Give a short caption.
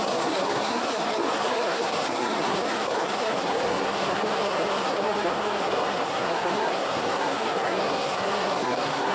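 Water rushing steadily down a shallow rock cascade into a river pool: an even, continuous rush of whitewater.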